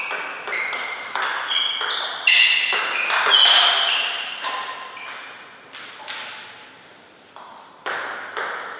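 Table tennis rally: the celluloid-type ball clicking off paddles and the table in quick alternation, about a dozen hits over roughly five seconds, each with a short ringing ping. A few scattered ball bounces follow later as play pauses between points.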